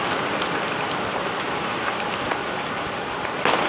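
Wood campfire burning: a faint steady hiss with scattered small crackles, and one sharper pop shortly before the end.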